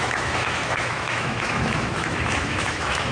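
Audience applauding: many hands clapping at once, dense and steady.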